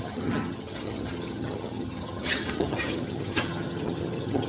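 Oil sizzling in woks of bánh xèo (Vietnamese crispy pancakes) deep-frying, as a steady hiss over a low hum. A few sharp clicks sound about halfway through.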